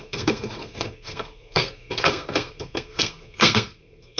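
Sheet-metal chassis sections of a car stereo head unit being pulled apart and handled: a string of light metallic clicks and clacks, with a few sharper ones in the second half.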